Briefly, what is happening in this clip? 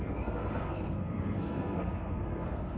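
RAF Chinook tandem-rotor helicopter flying high overhead.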